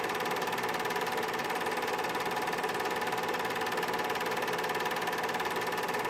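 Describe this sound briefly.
Film projector running: a steady mechanical whir and hum from its motor and film transport, unchanging throughout.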